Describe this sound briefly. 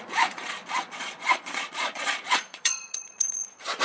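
Hacksaw cutting through an aluminium door track: a run of quick back-and-forth strokes.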